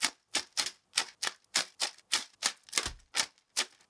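Clear plastic bags of model-kit runners crinkling, in a quick, even rhythm of sharp crackles about three a second.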